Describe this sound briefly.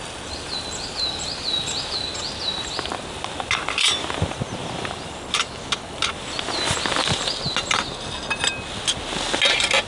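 Sharp metal clinks of a Trangia stove's simmer ring being fitted onto the spirit burner.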